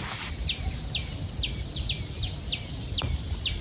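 A bird's short, high, downward-sliding chirps, repeated about two or three times a second over a faint low rumble, with one sharp click a little after three seconds in.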